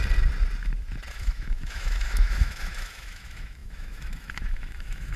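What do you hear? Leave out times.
Volkl Kendo skis carving and scraping over groomed snow, the hiss of the edges swelling and fading with each turn, over wind rumbling on the microphone.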